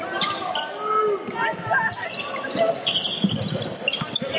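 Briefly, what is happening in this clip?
Basketball game sound in a gymnasium: the ball bouncing on the hardwood court, sneakers squeaking and shouting voices, all echoing in the large hall.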